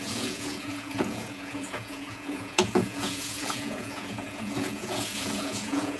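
Slotted plastic spoon stirring watery rice porridge with chicken feet in a metal pot: liquid sloshing, with a few clicks of the spoon against the pot, the loudest about two and a half seconds in. A steady low hum runs underneath.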